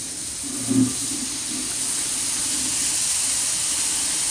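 Oxy-acetylene welding torch's small flame hissing steadily on thin sheet steel as it melts a puddle along the seam, slowly growing a little louder.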